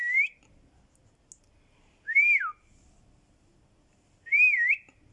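Three short, clear whistles about two and a half seconds apart. The first and last waver down and back up, and the middle one rises and then drops steeply.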